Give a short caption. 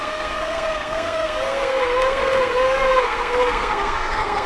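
Electric chain hoist motor whining as it lifts a big-block V8 out of an engine bay, its pitch wavering up and down under the load.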